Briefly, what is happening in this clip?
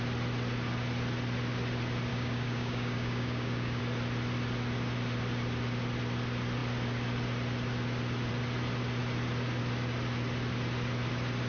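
Piston engine and propeller of a light aerobatic aircraft running steadily, heard from inside the cockpit as a constant drone that holds one pitch.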